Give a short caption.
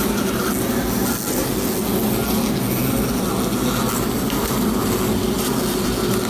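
Steady buzzing hum of many honeybee workers close to the microphone, with a few faint clicks.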